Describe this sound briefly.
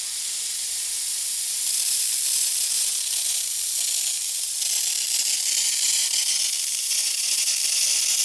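Lawn sprinkler heads hissing as compressed air blows the remaining water out of the underground lines as a misty spray.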